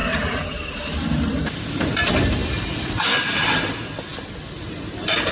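Factory machinery running with a steady low background noise, broken by several sharp metallic clicks and clanks, the loudest about three seconds in.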